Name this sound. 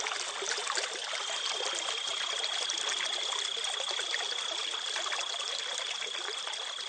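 running water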